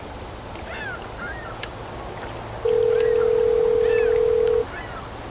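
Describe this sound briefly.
Birds chirping outdoors.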